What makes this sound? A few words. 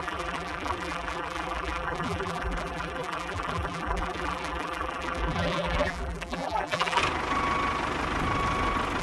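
motor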